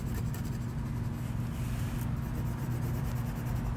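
Felt-tip washable marker rubbing and scratching over a styrofoam plate as a section is coloured in, faint, over a steady low hum.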